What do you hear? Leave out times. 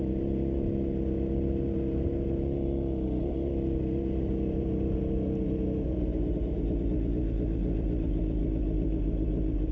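A vehicle engine running under way.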